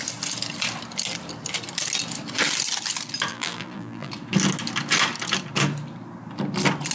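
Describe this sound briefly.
A bunch of keys jangling and clicking against a front door's brass deadbolt and knob lock as the door is locked.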